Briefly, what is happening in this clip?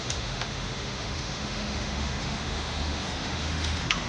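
A steady low rumble, like machinery or an engine running.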